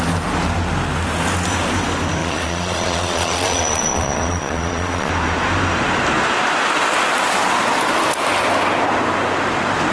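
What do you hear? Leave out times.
Street traffic.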